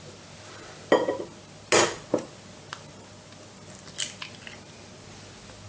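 An egg being cracked open: a crunchy knock of shell, then a sharper, louder crack about one and a half seconds in with a smaller one right after, followed by a few faint clicks of eggshell as the yolk is separated.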